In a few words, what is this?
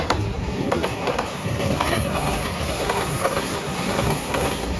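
train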